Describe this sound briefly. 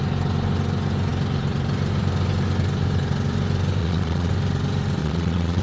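Outrigger fishing boat's engine running steadily under way, a loud, even low drone with a fast pulse.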